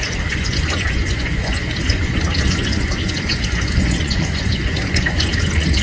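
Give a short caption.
Steady rain with water dripping, under low rumbles of distant thunder.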